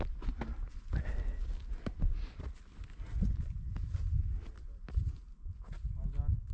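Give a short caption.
Footsteps and trekking-pole taps of people hiking up a steep grassy hill path, with irregular clicks and knocks over a low rumble.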